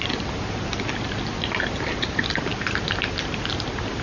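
A person chewing a mouthful of soft macaroni and cheese: faint, scattered clicking mouth sounds.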